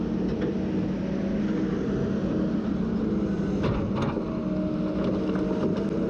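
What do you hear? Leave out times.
Tigercat T234B knuckleboom loader's diesel engine running steadily while the boom and grapple work, with a few sharp clanks scattered through as the grapple handles logs.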